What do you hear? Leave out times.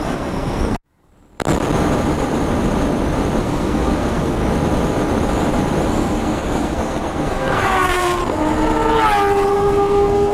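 Yamaha MT-15's 155 cc single-cylinder engine running at highway speed under heavy wind rush.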